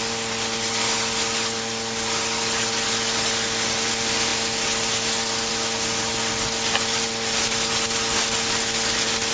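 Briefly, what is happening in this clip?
A pressure washer running steadily, its engine and pump humming under a constant hiss of high-pressure water spray.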